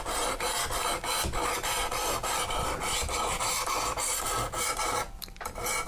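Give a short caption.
Diamond sharpening plate of a Work Sharp Precision Adjust rasping back and forth along a clamped steel kitchen-knife edge in quick, repeated strokes.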